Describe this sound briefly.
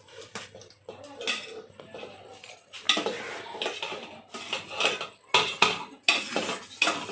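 A metal spoon scraping and clinking against a steel bowl as cooked rice is scooped out and layered into a steel pressure cooker: a run of irregular clinks and scrapes.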